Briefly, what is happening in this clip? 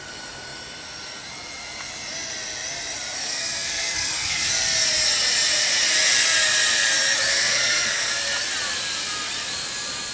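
Tarantula X6 hexacopter drone's rotors whining as it flies.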